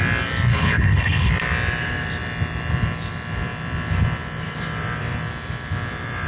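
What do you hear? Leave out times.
Andis electric hair clippers running with a steady hum as they clip a cat's fur around its neck and head.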